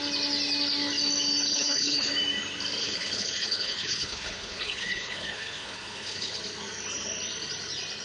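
Solo flute holding a low closing note that fades out about two and a half seconds in, over steady high-pitched chirping in the background that carries on after the note ends.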